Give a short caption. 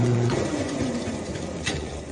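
Grizzly G9972Z metal lathe running with a steady motor and gear hum.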